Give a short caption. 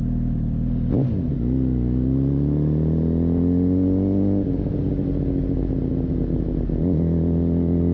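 Suzuki GSX-R sport bike engine ridden at low speed, its revs climbing and dropping several times with throttle and gear changes.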